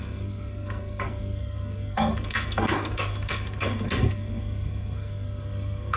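Hand-held piezo gas lighter clicking about eight times in quick succession, about four a second, to light a gas stove burner.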